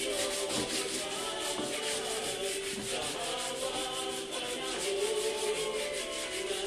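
Sandpaper rubbed by hand over dried putty in quick, even back-and-forth strokes, about five a second.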